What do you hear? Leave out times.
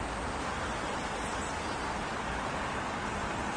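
Steady hum of road traffic.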